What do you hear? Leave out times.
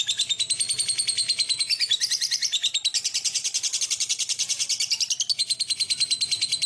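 Lovebird 'ngekek': a long, unbroken, very rapid high-pitched chattering trill.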